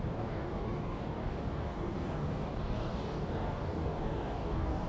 وادي قدوم 77 - Damascus Gate\Musrara
Walking from Damascus Gate to Musrara